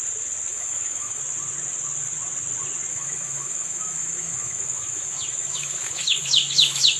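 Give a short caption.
Insects keep up a steady high-pitched drone.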